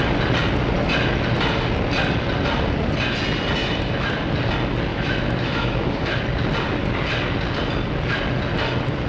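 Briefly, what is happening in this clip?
Concrete brick-making machinery running.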